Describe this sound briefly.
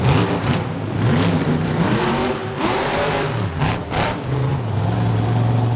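Ice Cream Man monster truck's engine revving hard over and over, the pitch climbing with each rev.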